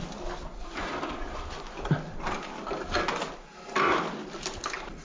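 Climbing noises on a mine-shaft ladder: gloves, rope and wooden rungs rustling and scraping, with a few short knocks, the loudest about four seconds in.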